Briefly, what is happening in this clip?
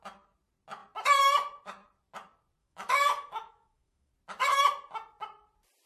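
A hen cackling.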